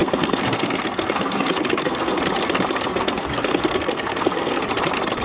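Electric anchor windlass paying out chain, the links clattering rapidly and steadily over the gypsy and bow roller as the chain runs out.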